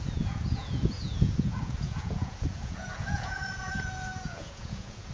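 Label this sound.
rooster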